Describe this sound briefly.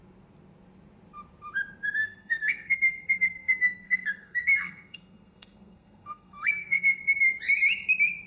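Pet cockatiel whistling a learned tune: five short phrases of clear high notes, many sliding up into held tones, with brief pauses between phrases.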